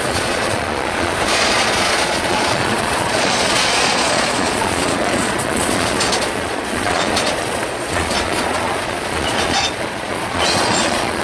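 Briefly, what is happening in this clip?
Freight train's tank cars and covered hoppers rolling past close by, steel wheels clacking irregularly over the rail joints with a steady rumble, and a faint high wheel squeal at times.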